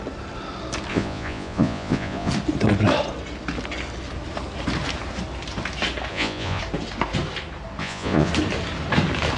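Irregular footsteps on littered ground, with scattered sharp clicks, knocks and rustles of debris underfoot.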